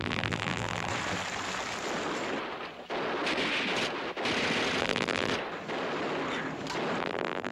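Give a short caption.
Battle gunfire from a 1960s TV war drama soundtrack: rapid machine-gun bursts and rifle shots, near-continuous with only brief breaks.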